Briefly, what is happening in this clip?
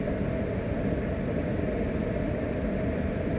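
Gas flamethrower burning, a steady low rush of flame with no break or change.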